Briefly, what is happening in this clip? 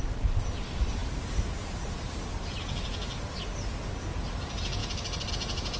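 Bull-headed shrike giving its autumn high call (takanaki), the territorial call.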